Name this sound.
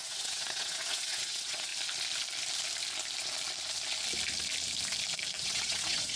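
frying oil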